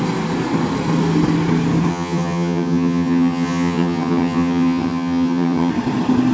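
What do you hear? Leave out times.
SDLG crawler excavator's diesel engine running under load as it digs, a steady hum that shifts in pitch as it works.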